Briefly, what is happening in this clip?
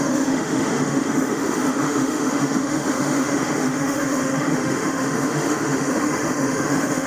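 Steel wheels of a long freight train's covered hoppers and boxcars rolling past on the rails: a loud, steady rolling noise that never lets up.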